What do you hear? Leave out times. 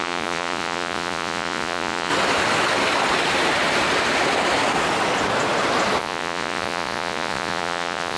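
Mountain stream rushing over rocks in a steady, unbroken hiss.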